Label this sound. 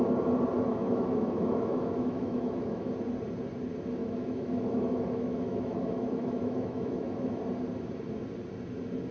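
music drone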